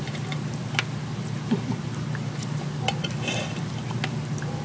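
A tortoise biting and chewing a cherry tomato: scattered soft clicks and crunches from its beak, about one every second, over a faint steady low hum.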